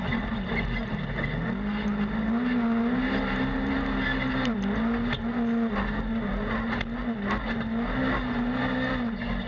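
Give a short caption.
Polaris RZR XP 1000 side-by-side's twin-cylinder engine at racing throttle, heard from inside its cab, the engine note rising and falling again and again as the driver comes off and back on the gas. Scattered clicks and knocks sound over it.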